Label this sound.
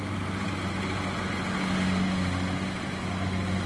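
combine harvester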